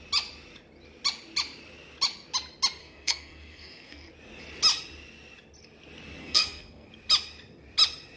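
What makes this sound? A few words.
parrot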